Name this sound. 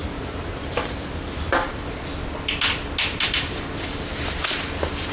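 clothing rustle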